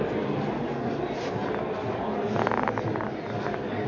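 Steady background chatter of many voices in a large room, with a short run of sharp clicks about two and a half seconds in.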